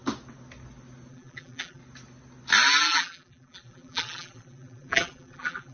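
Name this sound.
drill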